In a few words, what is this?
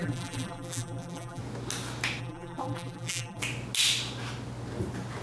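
hand clapping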